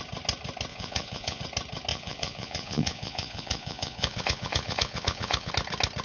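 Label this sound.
diesel engine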